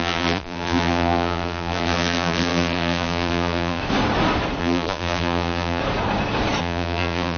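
Metalworking machinery in a utensil workshop running with a steady mechanical din, with one sharp metallic click about five seconds in.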